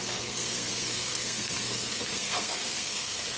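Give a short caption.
Steady sizzle of shredded cabbage and smoked herring frying in olive oil in a wide stainless steel pan.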